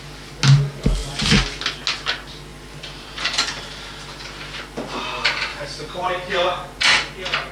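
Mostly quiet room tone with a few sharp knocks and clicks, a cluster of them about a second in and a louder click near the end, and faint voices talking in the background over the second half.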